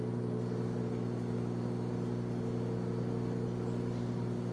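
Steady low hum made of several even tones, holding at one level without change.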